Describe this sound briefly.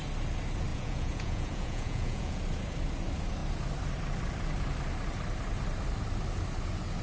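Large bus engines idling at close range: a steady low rumble with traffic noise over it.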